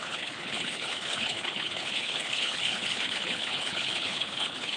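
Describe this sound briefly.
Hailstones pelting a wooden deck, plant pots and a garden table: a dense, steady patter of countless small impacts.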